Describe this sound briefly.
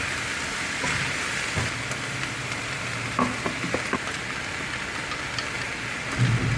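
Stir-fry sizzling in a frying pan as a wooden spatula turns noodles, beef and vegetables.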